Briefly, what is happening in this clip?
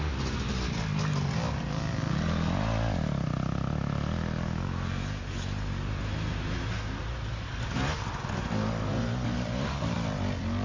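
Off-road racing dirt bikes revving hard as they pass one after another, the engine pitch rising and falling with the throttle.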